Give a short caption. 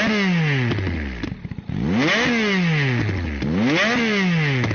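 Yamaha XSR900's inline three-cylinder engine running through a LeoVince twin-can aftermarket exhaust, revved in sharp throttle blips that rise and fall back quickly. The blips come in three groups.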